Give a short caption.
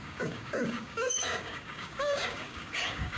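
Dog whining in a string of short, high cries that bend up and down, one after another: the eager whining of a dog in a mating encounter.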